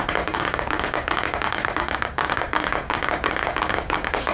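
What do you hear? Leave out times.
Fast fingernail tapping on a cardboard lip gel box held right at the microphone.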